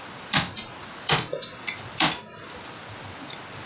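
Computer keyboard keystrokes: about six faint, separate taps over the first two seconds or so.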